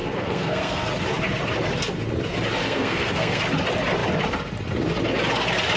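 Small engine of a homemade barrel-drum all-terrain vehicle running steadily under load as it drives through snow. The sound dips briefly about four and a half seconds in, then comes back louder.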